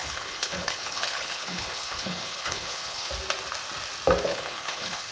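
Chopped onions, cumin and chili flakes sizzling faintly in hot oil in a non-stick frying pan while a spatula stirs them, with scattered light scrapes against the pan and a soft knock near the end.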